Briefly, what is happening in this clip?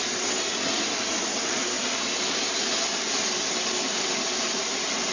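Spray-foam insulation gun spraying: a loud, steady hiss with no breaks, and a faint steady hum underneath.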